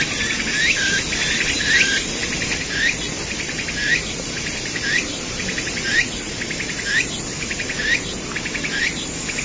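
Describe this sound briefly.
Insects buzzing steadily at a high pitch.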